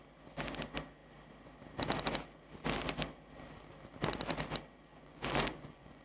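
Seagull ST3621 hand-wound watch movement being wound at the crown: the click ratcheting over the ratchet wheel in short bursts of quick, sharp clicks, roughly one burst a second.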